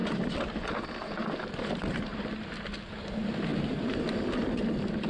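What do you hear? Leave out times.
Marin Alpine Trail E1 electric mountain bike ridden along a dirt trail: continuous tyre and trail noise with frequent clicks and rattles from the bike.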